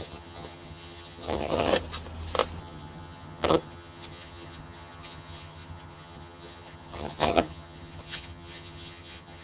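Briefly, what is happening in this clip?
Gloved hands handling a potted begonia during repotting.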